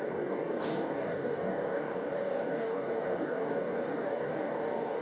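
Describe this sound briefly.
Air/propane torch (a TS8000) burning steadily into a Kaowool-lined stacked-brick furnace, a constant, even rushing noise of the flame as it heats a crucible of scrap silver.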